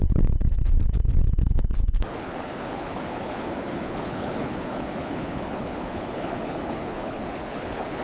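Strong wind buffeting the microphone: a loud, fluttering low rumble that cuts off suddenly about two seconds in. After that, a steady, much quieter rushing ambience of sea and wind.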